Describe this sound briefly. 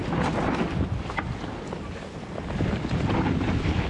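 Wind rushing over the microphone of a mountain biker riding down a bike-park trail, with scattered clicks and rattles from the bike over the rough ground.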